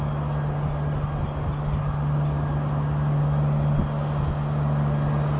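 A steady low mechanical hum, like a motor running at constant speed, over a rough haze of noise. Faint, short, high rising chirps come through about seven times.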